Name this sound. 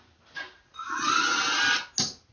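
robot motor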